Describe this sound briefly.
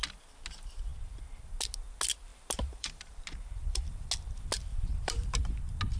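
Axe splitting firewood into kindling on a wooden chopping block.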